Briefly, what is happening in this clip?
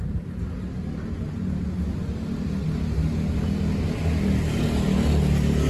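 Street traffic.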